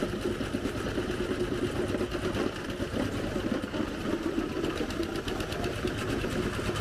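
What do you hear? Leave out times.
Street traffic with engines running steadily and a constant low drone.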